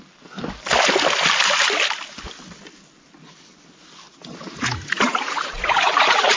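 Water splashing as a hooked fish thrashes at the surface beside a canoe, in two bouts: one about a second in and a longer one near the end as it is scooped into a landing net.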